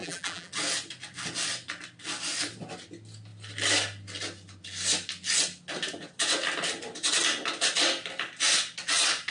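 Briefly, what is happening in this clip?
Hand sanding of a bare wooden stair handrail frame.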